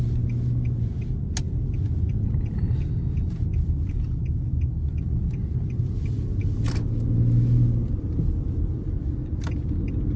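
Steady low rumble of a car driving, its engine and road noise heard from inside the cabin, with a few short clicks.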